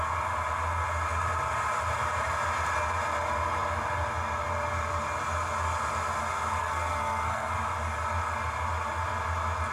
metal railing in Tampere Finland 2